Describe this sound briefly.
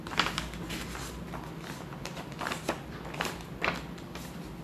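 A sheet of paper being folded and creased by hand into a paper airplane: short, crisp rustles and crackles at irregular intervals as the folds are pressed and handled.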